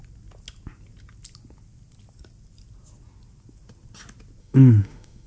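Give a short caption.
Close-up mouth sounds of eating a spoonful of vanilla Frosty: faint wet smacks and small mouth clicks.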